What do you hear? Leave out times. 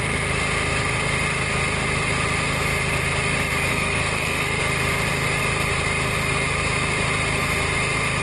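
SD-1 Minisport ultralight aircraft's engine and propeller running steadily in flight, a constant drone with no change in pitch.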